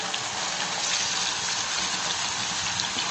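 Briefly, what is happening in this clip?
Marinated anchovies (nethili) deep-frying in hot groundnut oil in a kadai.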